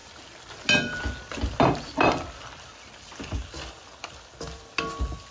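A wooden spatula knocking vegetables off a plate into a metal pot: a sharp ringing clink about half a second in and two more knocks about a second later, followed by lighter knocks and scrapes as the vegetables are stirred in.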